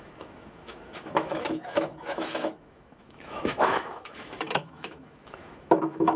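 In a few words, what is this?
hand plane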